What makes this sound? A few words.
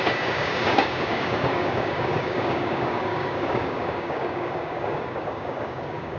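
train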